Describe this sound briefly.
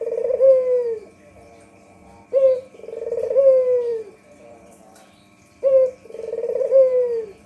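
White ringneck dove (puter) cooing.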